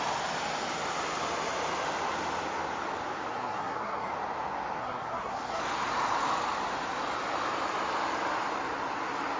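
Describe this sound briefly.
Road traffic: cars passing one after another, their tyre noise and engine hum swelling and fading several times, with the engine pitch sliding up and down as each goes by.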